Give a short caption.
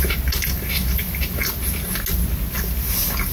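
A person biting into a sandwich roll and chewing it. The chewing is faint, a scatter of soft mouth clicks over a low steady hum.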